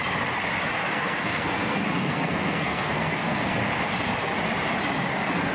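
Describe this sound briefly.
Passenger train hauled by an electric locomotive running through the station without stopping.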